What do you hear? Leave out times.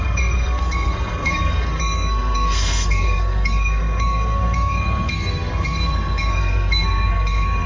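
EMD SD40 diesel locomotive's 16-cylinder two-stroke engine idling with a steady low rumble.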